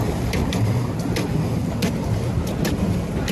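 Pedal boat being pedalled: its pedal and paddle-wheel mechanism gives a sharp click or knock about every three-quarters of a second over a steady low rumble.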